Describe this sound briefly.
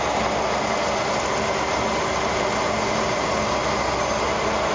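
Cessna Grand Caravan's single Pratt & Whitney PT6A turboprop engine and propeller, heard from inside the cabin as a loud, steady drone with a thin high whine, while the aircraft rolls along the ground after landing.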